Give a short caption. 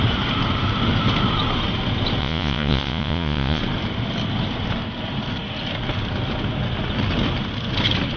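A single-engine Cessna's piston engine and propeller running steadily with rushing air, heard from inside the cabin during the landing approach to a dirt strip.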